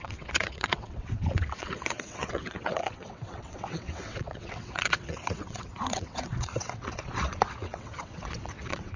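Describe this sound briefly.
Two bully-type dogs eating food scraps off the ground: steady, irregular chewing with many short clicks and smacks.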